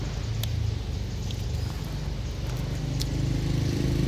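An engine running steadily nearby, a low hum that grows louder over the last second and a half, with a few faint clicks.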